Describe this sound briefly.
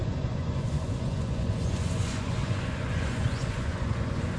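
Flaky flatbread and beaten egg frying on a steel flat-top griddle, sizzling over a steady low hum, with sharp clicks and scrapes of a metal spatula and tongs against the griddle a few times.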